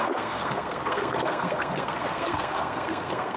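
Shallow sea water sloshing and trickling around lava rocks at the shoreline, with small irregular splashes.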